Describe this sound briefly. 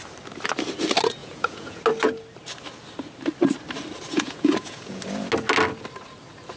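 Clinks and knocks of Jetboil stove parts (cup, lid, burner pieces, a metal spoon) being handled and set down on a metal fold-down tailgate table.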